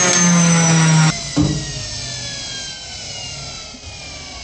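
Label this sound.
juicer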